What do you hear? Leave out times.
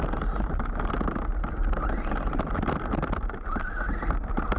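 Electric 1/8-scale Team Magic E6 III BES RC car.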